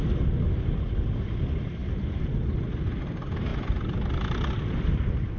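Vintage diesel tractor engine running steadily under load while pulling a plough through hard soil.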